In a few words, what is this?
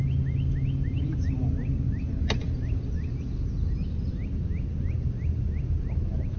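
bird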